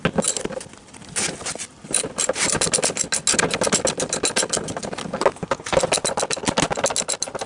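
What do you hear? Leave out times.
Ratchet wrench clicking in quick runs with short pauses.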